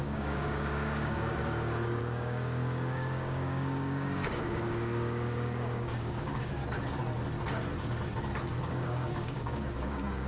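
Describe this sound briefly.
Ford Fiesta Rally3's turbocharged three-cylinder engine at full rally pace, its pitch repeatedly climbing and dropping as it is driven up and down the gears, with a few sharp clicks along the way.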